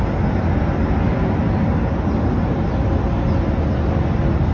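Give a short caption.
Steady city ambience: a low, even rumble of street traffic with no single event standing out.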